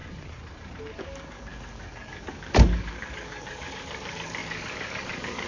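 Ford Focus 1.6 petrol four-cylinder engine idling just after start-up, with a fast, even tick from the valve lifters. A car door slams shut about two and a half seconds in, the loudest sound, and the ticking grows clearer toward the end.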